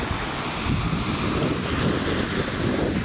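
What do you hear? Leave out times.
Lake waves washing and breaking, with gusty wind buffeting the microphone in uneven surges.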